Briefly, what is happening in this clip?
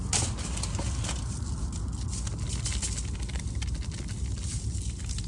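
Crinkling and crackling of a plastic tamarind seasoning packet and the aluminium foil under the fish as the packet is shaken and handled, many small irregular crackles over a steady low rumble.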